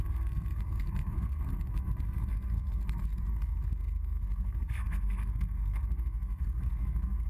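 Honda Foreman ATV's engine running steadily as the quad rides along, heard from a camera mounted on the machine as a loud, low rumble.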